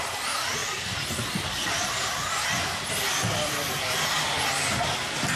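1/10-scale XRAY RC buggies racing on a carpet track: their electric motors whine, rising and falling in pitch as the cars accelerate and brake. A sharp knock comes at the very start, and a few lighter knocks follow.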